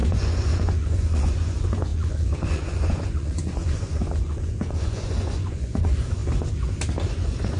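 Footsteps on a wooden boardwalk, over a steady low rumble, with a few sharper knocks, the clearest about six and seven seconds in.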